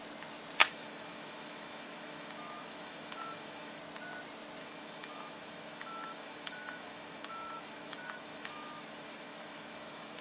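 Nokia 8600 Luna keypad tones as digits are dialed: about nine short beeps a little under a second apart, their pitch stepping up and down from key to key. A single sharp click about half a second in is the loudest sound.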